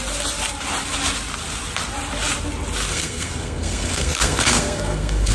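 Plastic bubble wrap rustling and crinkling as it is handled, with a few sharper crackles; the loudest come about four and a half seconds in.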